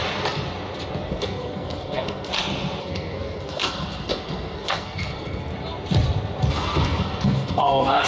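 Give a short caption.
Badminton rally in a large hall.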